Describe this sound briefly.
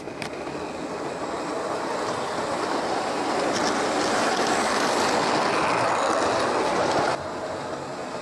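H0-scale model train, an SU42 diesel locomotive model with double-deck coaches, running on model track: a whirring motor and wheels rattling over the rails.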